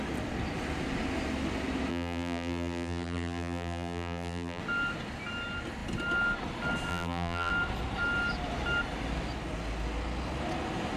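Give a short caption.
Shantui bulldozer's diesel engine running steadily while the machine works.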